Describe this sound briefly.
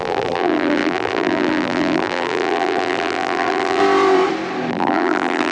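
Drift cars' engines revving hard, the pitch repeatedly climbing and falling as the drivers work the throttle through the slide, over the steady hiss and squeal of spinning, sliding tyres.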